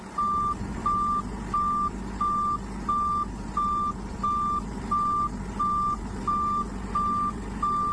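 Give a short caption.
Heavy truck engine running steadily.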